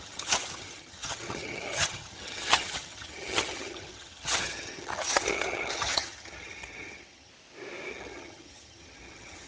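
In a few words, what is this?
footsteps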